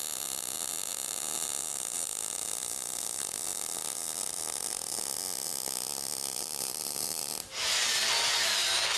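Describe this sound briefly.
MIG welding arc, running .035 ER70S-6 wire, sizzling steadily as a seam is laid on steel.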